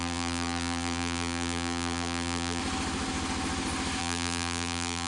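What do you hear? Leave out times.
Large band sawmill ripping a teak beam lengthwise: a steady machine hum at an even pitch under a loud, even noise of the blade cutting through the wood.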